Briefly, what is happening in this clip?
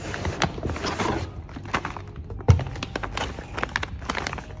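Plastic meal pouches crinkling and rustling as they are handled and lifted out of a cardboard box, in quick irregular crackles.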